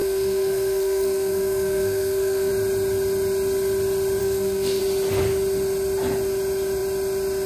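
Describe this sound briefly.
Alloyd Brands AE go 8 Duo rotary blister sealer powered on, giving a steady mid-pitched electrical hum with fainter higher tones over it. A few sharp clicks and knocks are heard along the way.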